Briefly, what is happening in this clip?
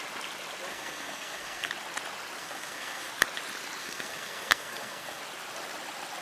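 Shallow mountain stream flowing over rocks, a steady rush of water.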